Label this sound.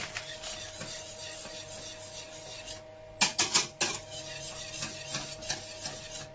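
whisk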